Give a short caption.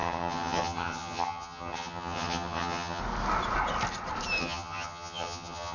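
A beagle and a larger long-haired dog play-fighting, with barks, yips and whimpers coming in irregular bursts throughout.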